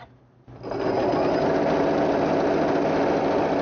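Electric sewing machine starting up about a second in and then running steadily at speed, stitching a straight basting seam through layers of canvas.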